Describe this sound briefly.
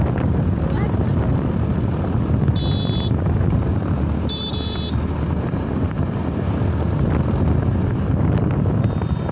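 Motorcycle running along a road with wind rushing over the microphone, and a vehicle horn honking.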